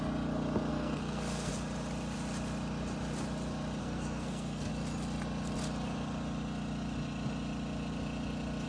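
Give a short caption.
An engine running steadily, making an even low drone, with a couple of light clicks.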